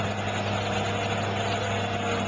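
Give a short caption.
Heavy engine, likely the crane's diesel, running steadily at an even pitch.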